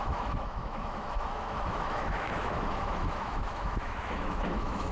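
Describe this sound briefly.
Wind buffeting the microphone of a handlebar-mounted camera on a moving road bike, with tyre noise on asphalt and small knocks and rattles from bumps in the pavement.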